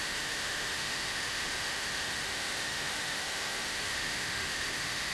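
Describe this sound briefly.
Dirt modified race car's big-block Chevrolet V8 running hard, heard from an onboard camera, loud and unbroken.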